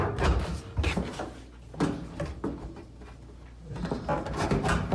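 Irregular knocks, clicks and scrapes as a dryer's heat intake piece is handled and fitted back into place on the back of the drum. There is a cluster in the first second, a lull, then more knocks about four to five seconds in.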